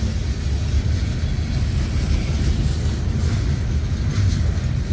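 Freight cars of a mixed freight train rolling past close by: a steady, loud low rumble of steel wheels on the rails.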